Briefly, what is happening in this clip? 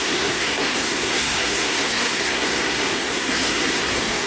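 Onion paste frying in hot oil and butter in a pan, a steady sizzle, stirred with a wooden spatula.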